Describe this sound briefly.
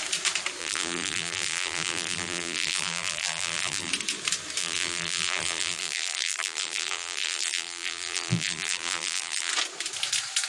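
Scattered sharp clicks and crackles.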